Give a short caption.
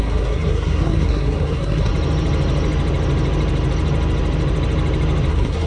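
Light helicopter in cruising flight, its engine and rotor noise heard from inside the cabin as a loud, steady, low drone.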